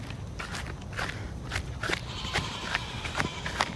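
Footsteps through freshly mowed grass: a faint, irregular string of short soft steps, a few each second.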